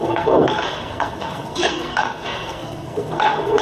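A metal spoon scraping and clinking against a non-stick frying pan in repeated strokes, stirring chopped almonds, cashews and raisins frying in ghee.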